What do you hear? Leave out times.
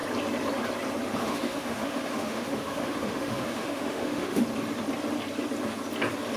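Pot of stew boiling on the stove: a steady bubbling hiss.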